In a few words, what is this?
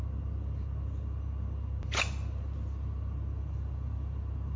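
hum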